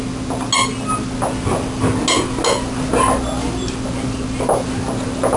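Miniature schnauzer and chihuahua puppies scuffling at play: scattered sharp taps and clicks with a few louder knocks, over a steady low hum.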